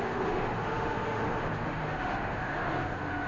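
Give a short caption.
Kubota M7060 tractor's four-cylinder diesel engine running steadily under way, heard from inside the cab.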